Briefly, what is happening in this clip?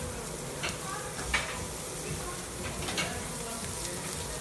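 Thick bone-in steaks sizzling on a hot grill, a steady hiss, with a few sharp clicks and knocks as the meat is handled.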